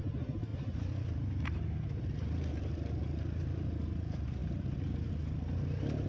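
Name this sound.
motorcycle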